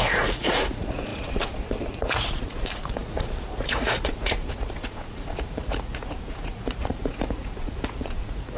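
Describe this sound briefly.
Close-miked eating of soft cream cake from a spoon: wet chewing and lip smacking.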